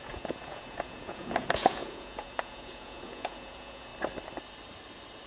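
Scattered small clicks, taps and handling noises, loudest in a short cluster about one and a half seconds in, with a few more single clicks after it, over a faint steady hiss.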